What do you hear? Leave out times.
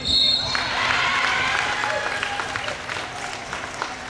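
Volleyball being played in an echoing gymnasium: players and spectators shout and cheer while the ball is struck and thuds on the floor again and again. A steady low hum runs underneath.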